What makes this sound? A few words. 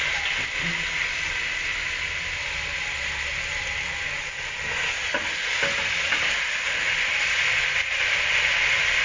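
frying meat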